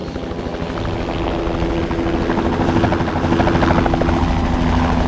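Hughes 500C light helicopter, its turbine engine and rotor growing louder as it lifts off. A rapid rotor-blade chop is strongest about three to four seconds in.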